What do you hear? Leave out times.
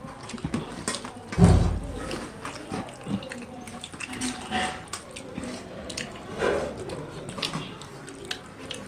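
Wet chewing and mouth sounds of someone eating rice and fish by hand, with fingers working the rice on a steel plate.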